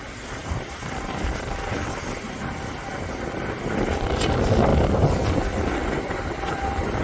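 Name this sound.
jet engine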